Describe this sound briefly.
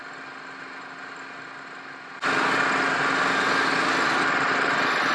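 Metal lathe running as it turns a wooden handle, with cutting tools biting into the spinning wood: a toolpost cutter.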